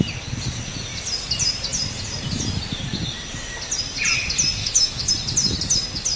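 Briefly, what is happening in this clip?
Birds calling in garden trees: several trains of quick, high repeated chirps, with single lower falling calls between them, over an uneven low rumbling noise.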